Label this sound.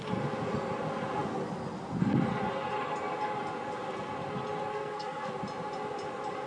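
train horn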